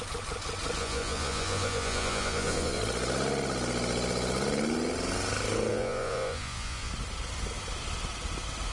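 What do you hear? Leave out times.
The Harris Performance engine with twin carburettors in a 1977 Ford Escort Mk2 RS2000, heard from inside the engine bay, accelerating hard under load. Its pitch climbs through several gears.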